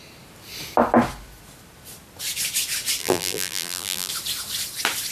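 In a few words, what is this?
hands rubbing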